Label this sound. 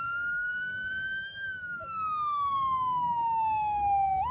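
fire engine siren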